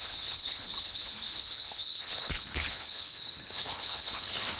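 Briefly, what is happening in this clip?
Leafy plant stems being snapped and stripped by hand, a handful of sharp cracks, made on purpose to imitate an animal feeding as a non-threatening signal to nearby gorillas. Behind it runs a steady high drone of rainforest insects.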